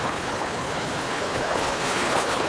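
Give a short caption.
Ocean surf on the beach.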